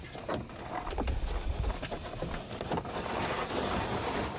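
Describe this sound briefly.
Hands working a dash cam cable into a car's headliner edge along the door opening, with the rubber door weather strip pulled loose: irregular clicks, taps and rustles of cable, rubber and trim against a steady outdoor background.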